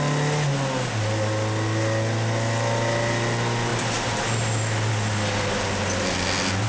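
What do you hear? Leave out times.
Dodge Neon race car's four-cylinder engine, heard from inside the cabin, running at moderate revs. Its note rises and falls, with a few sudden drops in pitch at gear changes.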